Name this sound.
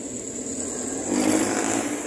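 vehicle engine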